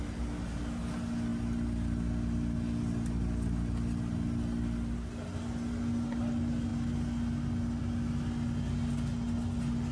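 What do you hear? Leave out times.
Steady low drone of the ferry's engines running underway.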